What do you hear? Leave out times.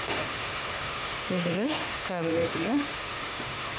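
Shallots, green chillies and curry leaves sizzling and frying in hot oil in an aluminium pan, stirred with a metal spatula that clicks and scrapes against the pan.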